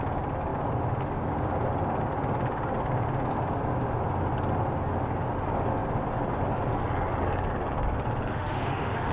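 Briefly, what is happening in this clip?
Robinson R22 Beta II light helicopter hovering and air-taxiing low over the ground, its four-cylinder Lycoming piston engine and two-blade main rotor running steadily.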